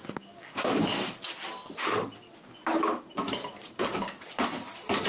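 Metal clanking and clinking: about a dozen irregular knocks and clatters with short scrapes, from tools working a steel crank arm off a bicycle's bottom bracket.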